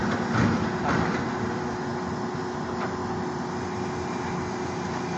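Truck-mounted concrete pump running steadily, its engine and pump giving a constant noise with a steady hum, with a couple of short knocks about half a second in.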